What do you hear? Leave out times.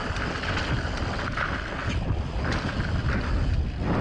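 Mountain bike rolling fast down a dirt singletrack: a steady rumble of knobby tyres on packed dirt under wind buffeting the action camera's microphone.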